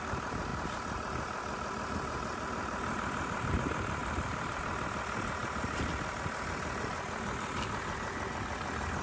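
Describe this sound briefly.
An engine idling steadily.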